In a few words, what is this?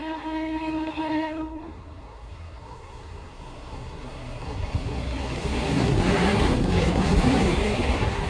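train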